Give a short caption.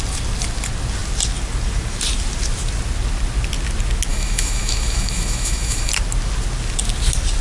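Scattered light metallic clicks and ticks as a precision screwdriver turns out the tiny screws holding the back plate of an iPhone 6s Plus display, and the display is handled. A steady low hum runs underneath.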